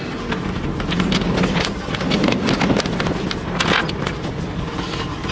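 Knocks and clatter of a sailboat's sliding companionway hatch being lifted and handled, with a sharp knock just after the start and another about three and a half seconds in, over a steady background rumble.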